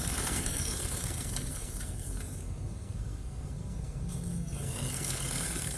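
Sewing machine running steadily, its needle stitching a seam through dress fabric and facing.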